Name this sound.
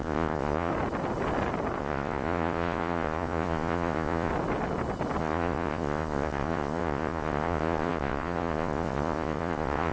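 wind noise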